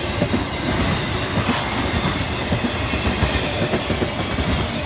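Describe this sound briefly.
An empty intermodal freight train's cars rolling past, with a steady clickety-clack of wheels and the rattle of empty flatcars and well cars.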